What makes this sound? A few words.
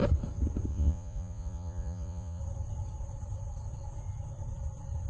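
insects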